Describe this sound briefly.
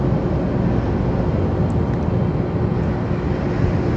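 Steady low roar of distant ocean surf, with wind rumbling on the microphone.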